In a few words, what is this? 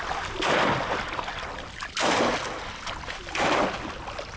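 water splashing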